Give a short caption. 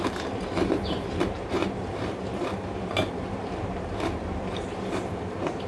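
Eating by hand: crunchy chewing of a cracker with scattered crisp clicks, and soft sounds of fingers picking rice and food from a bowl.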